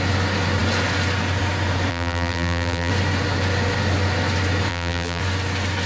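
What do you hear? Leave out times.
New Holland TVT155 tractor's six-cylinder diesel running steadily with its front-mounted Maxer forestry mulcher rotor spinning, heard from inside the cab: a steady low drone with a high whine over it.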